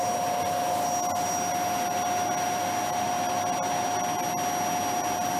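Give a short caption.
Vacuum cleaner running steadily.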